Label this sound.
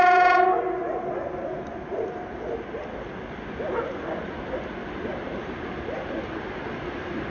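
train horn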